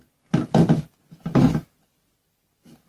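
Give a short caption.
Pliers clicking and knocking against the metal soleplate and fittings of a clothes iron being broken down for scrap.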